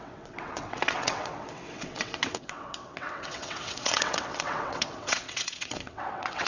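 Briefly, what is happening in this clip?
Plastic Samyang instant-ramen packet crinkling and rustling as it is handled, the noodle block and sauce sachets taken out, with many sharp crackles.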